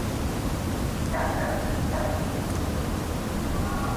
Maintenon, France - Night boredom
Far away, a small dog is barking all night because of boredom, in a night ambience.
1 January 2016